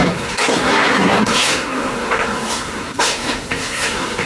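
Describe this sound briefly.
Large mass of bread dough being slapped, folded and pressed by hand on a wooden board: irregular soft thuds and slaps.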